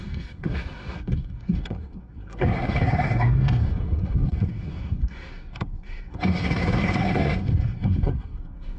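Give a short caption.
Knocks and clatter of gear being handled aboard a small moored boat, with a hinged seat being lifted and things moved about.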